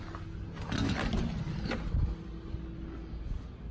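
Front door being unlocked and opened: a quick cluster of metallic lock and latch clicks about a second in, another click near two seconds, then a low thud as the door swings open.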